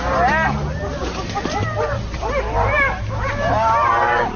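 Repeated animal calls, several overlapping, each rising and falling in pitch, over a steady low hum.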